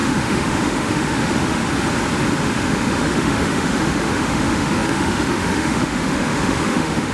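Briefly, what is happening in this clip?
A waterfall and whitewater rapids in high flow, making a steady, loud rush of water.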